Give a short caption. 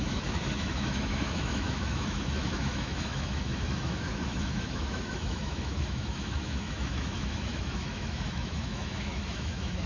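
Freight train of boxcars rolling past at a grade crossing: a steady low rumble of wheels on rail.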